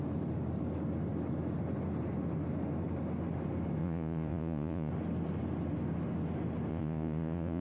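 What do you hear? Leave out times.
Steady cabin noise of an airliner in flight: the even rush of engines and airflow heard inside the passenger cabin, with a low hum underneath.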